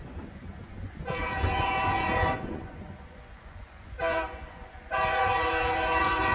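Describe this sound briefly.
Diesel locomotive's air horn blowing the grade-crossing signal as the train approaches: long blasts.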